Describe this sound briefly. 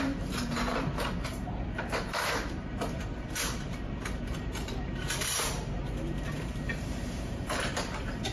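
Scattered sharp clicks and light knocks over a steady background.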